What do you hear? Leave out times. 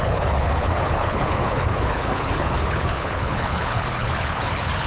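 Shallow creek water running over rocks: a steady rushing hiss.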